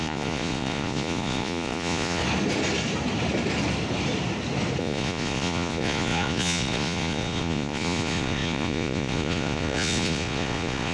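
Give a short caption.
Pakistan Railways passenger coaches rolling past on the rails. There is a steady rumble.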